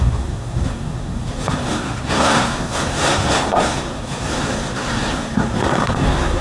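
Plastic food packaging rustling and crinkling as it is handled, in short bursts, with a few sharp clicks and taps.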